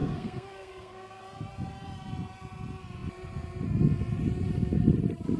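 Small quadcopter drone's propellers humming steadily at one pitch, over an uneven low rumble of wind on the microphone. The hum dies away near the end as the drone sets down on its landing pad.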